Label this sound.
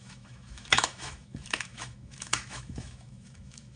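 slime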